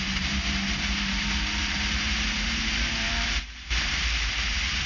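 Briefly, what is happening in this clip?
Race car engine at speed, heard onboard over heavy wind and road noise, its note rising slowly through each stretch of throttle.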